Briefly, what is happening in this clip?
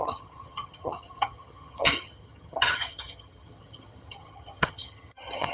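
A cat retching.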